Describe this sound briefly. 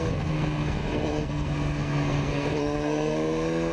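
Motorcycle engine heard from an onboard camera while cornering, its revs rising and falling with the throttle.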